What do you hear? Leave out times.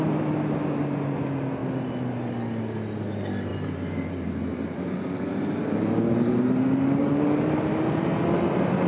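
Sport motorcycle engine running under way with heavy wind rush.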